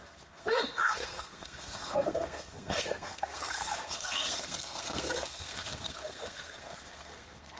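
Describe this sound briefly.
Dogue de Bordeaux barking, excited by a toy remote-control car.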